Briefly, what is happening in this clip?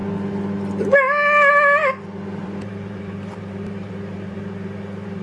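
Whirlpool microwave oven being set and run: six short keypad beeps.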